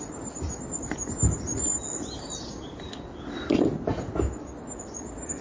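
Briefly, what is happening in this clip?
Light clicks and taps of a small screwdriver and metal parts as the tiny Torx screws holding an EGR valve's electric motor are undone.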